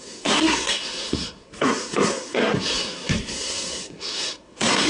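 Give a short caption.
Irregular sharp knocks and thuds, coming in clusters, as hardwood floor boards are fitted and driven home with a mallet and a mallet-struck pneumatic flooring nailer.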